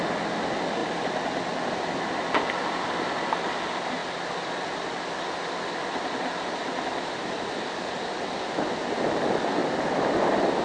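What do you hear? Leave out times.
JCB JS205 excavator's diesel engine working at a distance: a steady drone under a hazy rushing noise.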